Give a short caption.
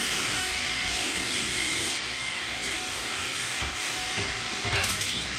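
Roomba robot vacuum running, its suction motor and brushes giving a steady whirring hiss as it drives down a cardboard ramp.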